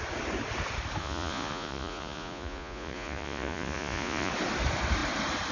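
Ocean surf washing onto a rocky, sandy shore, a steady hiss that swells slowly twice, with low wind rumble on the microphone.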